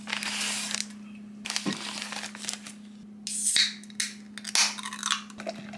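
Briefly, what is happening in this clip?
Plastic packaging on a four-pack of cider cans crinkling and tearing as it is pulled open by hand, with knocks and clinks of the cans, over a steady low hum.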